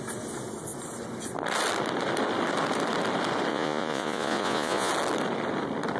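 Wind rushing and buffeting over the microphone at the car's open side window while it drives a dirt road, with a dense crackle; it comes in suddenly about one and a half seconds in and eases slightly near the end.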